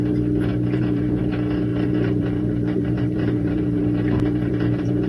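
Steady low electrical hum from aquarium equipment, with faint, irregular ticking and patter of water over it.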